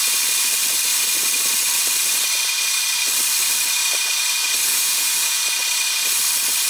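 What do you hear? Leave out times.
Metal lathe running steadily while a lathe tool turns a 60-degree point on a piece of W1 tool steel held in the chuck. The sound is an even, high-pitched whine with a hiss of cutting.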